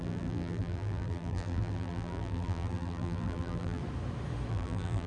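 Steady low rumble of a scooter being ridden slowly through street traffic, its engine and road noise heard from the handlebars.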